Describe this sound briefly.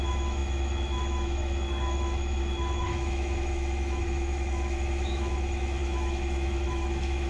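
Skyfire SVM-2 CNC vertical mill cutting an aluminium block under flood coolant: a steady spindle whine with a constant pitched tone over a low machine hum, and a faint regular pulsing throughout.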